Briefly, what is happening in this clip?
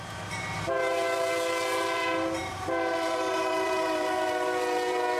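Multi-chime diesel locomotive air horn sounding long, long, short, long, the standard signal for a grade crossing, over the rumble of an approaching freight train. The horn's pitch drops during the final long blast as the locomotive passes.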